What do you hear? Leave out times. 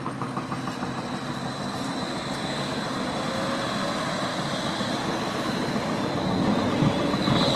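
Electric trams running on street track.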